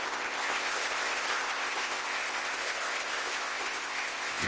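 Theatre audience applauding loudly and steadily after the final punchline. Near the end a low held tone comes in under the applause.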